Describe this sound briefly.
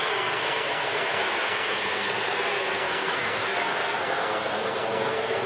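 Jet noise from the Frecce Tricolori formation of Aermacchi MB-339 single-engine jet trainers flying over, a loud steady rushing sound whose pitch slowly sweeps as the aircraft pass.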